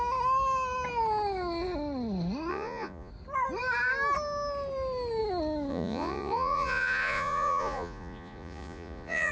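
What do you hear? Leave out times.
Cats caterwauling at each other in a threat standoff: a run of long, drawn-out wavering yowls, several of them ending in a downward slide.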